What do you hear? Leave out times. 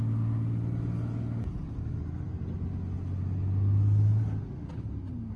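Motor vehicle engine running, its revs swelling and easing off a few times as it is manoeuvred after failing to climb a small sandy hill.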